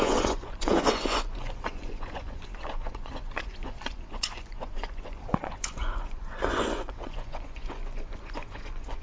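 Close-miked eating: noodles slurped in noisy bursts about half a second long, twice in the first second and a half and again about seven seconds in, with wet chewing clicks between them. A steady low hum runs underneath.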